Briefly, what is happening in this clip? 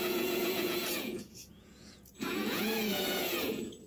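Electric drive motor and gears of a Tamiya Scania R620 RC truck whining in two throttle bursts, the pitch rising as it speeds up and falling as it slows.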